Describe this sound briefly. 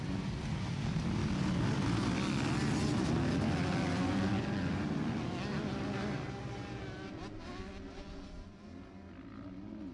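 Motocross dirt bike engines revving hard on a race track, their pitch rising and falling. A single bike revs early.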